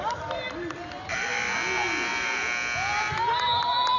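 Gymnasium scoreboard buzzer sounding for about two seconds, starting just over a second in, with the game clock at zero: the end of a period. Voices of players and spectators carry on around it.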